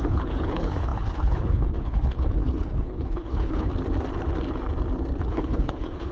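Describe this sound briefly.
Orbea Alma mountain bike ridden over a rocky trail: wind rumbling on the action camera's microphone, tyres crunching over rock and gravel, and the bike rattling with many small knocks.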